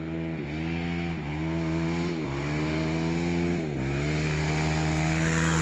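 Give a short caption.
Suzuki LT-R450 quad's single-cylinder four-stroke engine, its stock exhaust baffle removed, revving hard. Its pitch climbs again and again as the rider works the throttle and accelerates through a slide on gravel.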